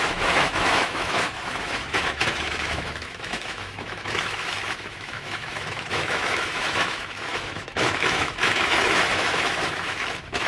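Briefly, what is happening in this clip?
Sheets of white packing paper being crumpled by hand into wads to fill a shipping box: continuous crinkling and crackling.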